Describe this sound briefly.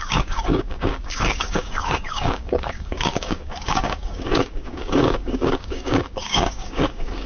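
Ice being bitten and crunched between the teeth, close to the microphone: a rapid, continuous run of sharp cracks and grinding crunches as pieces of hard, ridged green ice bars are chewed.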